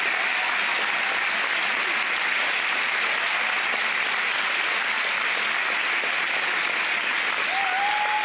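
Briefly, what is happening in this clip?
A large theatre audience applauding, with dense, steady clapping throughout.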